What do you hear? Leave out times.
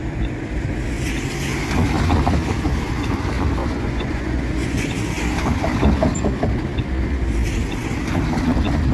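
Traffic swishing past on a wet road a few times.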